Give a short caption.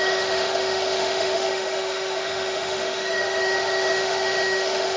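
Handheld craft heat tool blowing steadily: a fan-motor hum with a high whine over rushing air, drying wet texture paste.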